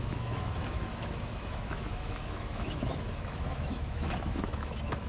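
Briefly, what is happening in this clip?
Jeep Wrangler JK on 35-inch tyres crawling up a steep rock climb: its V6 engine running at low revs under load, with tyres crunching over loose rock and sharp knocks from rocks now and then.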